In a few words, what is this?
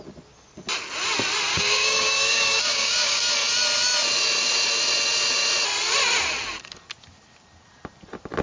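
cordless drill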